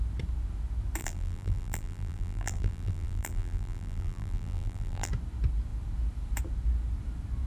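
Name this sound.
computer clicks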